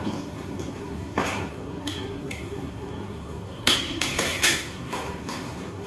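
Sharp clacks and taps of thin PVC vinyl flooring planks being handled, bent and lifted on a floor, with a quick cluster of them about three and a half to four and a half seconds in.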